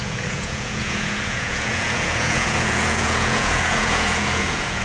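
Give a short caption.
Isuzu Panther's 2.5-litre direct-injection diesel engine idling steadily.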